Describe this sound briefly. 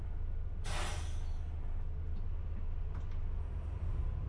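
Engine and road rumble of a moving bus heard from on board, steady and low.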